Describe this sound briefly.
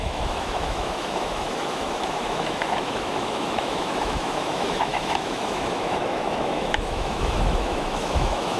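White water of a shallow mountain-river riffle rushing and splashing over rocks close to the microphone: a loud, steady rush.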